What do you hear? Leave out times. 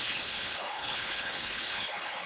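Workshop tool noise.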